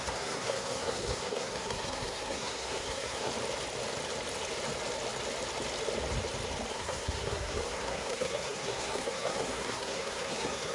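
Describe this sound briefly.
Shallow muddy stream rushing steadily over small drops in an earth bank.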